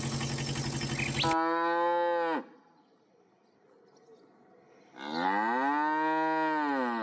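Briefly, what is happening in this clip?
Cattle mooing.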